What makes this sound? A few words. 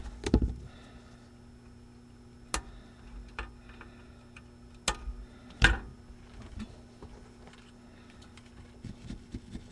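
handling noise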